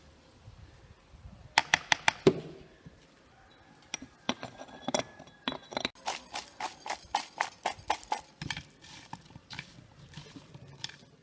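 A small spoon clinking against a glass spice jar as ground spice is scooped out and tapped off. There is a quick run of sharp clinks about one and a half seconds in, then a longer run of taps about three or four a second, thinning to a few scattered clinks near the end.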